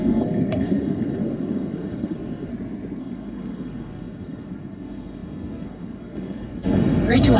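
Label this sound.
car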